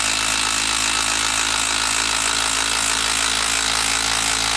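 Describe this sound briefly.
Makita 12-volt brushed impact driver hammering steadily and without pause while it drives a long TimberLok structural screw into a wooden log.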